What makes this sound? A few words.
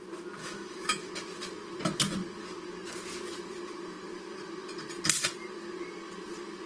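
arc welder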